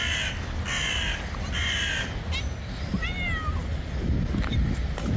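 A bird calling three times, about a second apart, then a cat meowing once about three seconds in, over a steady low rumble.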